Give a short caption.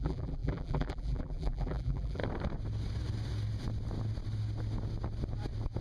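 Open speedboat running at speed: a steady low engine drone, with wind buffeting the microphone and water rushing past the hull.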